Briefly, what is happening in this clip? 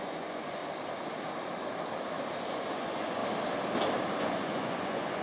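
Ocean surf breaking and washing up a sandy beach: a steady rush of water that swells and eases, with a few short bumps.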